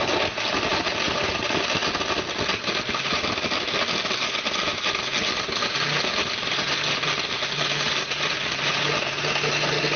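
Oster glass-jar blender running at high speed, churning large chunks of Snickers bar and peanuts in milk. It is a loud, steady whir, and a low, even motor hum comes through about halfway.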